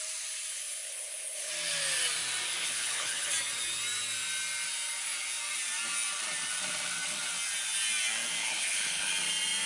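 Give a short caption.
Handheld grinder grinding into the fibreglass insulating strips that lock the copper windings into a large generator stator's slots. It is switched on and off several times, its motor whine rising and falling each time.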